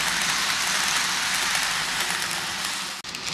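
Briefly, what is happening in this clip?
N gauge model train, a Dapol Class 33 locomotive hauling coaches, running along the track with a steady rolling hiss and a faint motor hum. It grows louder as the train passes close.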